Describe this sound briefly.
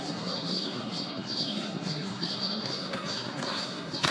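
Horse cantering on sand arena footing.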